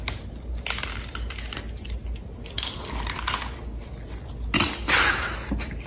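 Two cats chewing dry kibble from a bowl: faint, irregular crunching and clicking, louder about four and a half seconds in.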